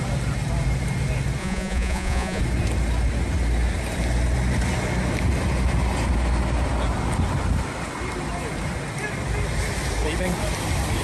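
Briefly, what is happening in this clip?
Low, steady rumble of road traffic and vehicles beside a roadway, with indistinct voices in the background.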